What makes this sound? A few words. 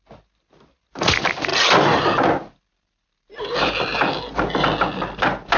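sledgehammer impact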